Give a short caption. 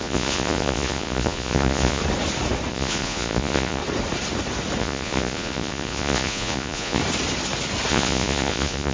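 Steady rush of wind over the microphone, mixed with the running noise of a passenger train coach at speed, recorded from its open door or window. The noise swells and dips a little in gusts, with no distinct wheel clicks standing out.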